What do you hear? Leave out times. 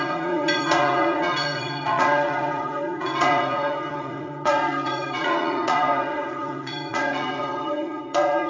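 Church bells ringing: repeated strikes, each ringing on over a steady low hum.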